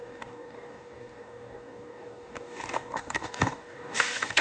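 A picture book being handled and its page turned: about two seconds of near silence with a faint hum, then a few paper rustles and soft knocks, thickest near the end.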